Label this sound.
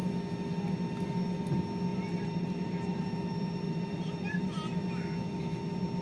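airliner engine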